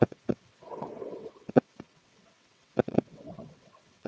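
Sparse faint clicks and light knocks, with two short soft rustling noises about a second in and at about three and a half seconds, heard in a wordless stretch of a recorded phone voice message.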